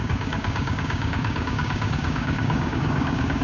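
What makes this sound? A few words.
engine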